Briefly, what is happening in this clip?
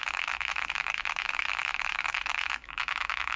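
Fast typing on a Monsgeek M3 TKL mechanical keyboard with lubed Akko Crystal Silver switches, lubed stabilizers, PE foam and a tape mod: a dense, steady stream of keystroke clacks with a full sound.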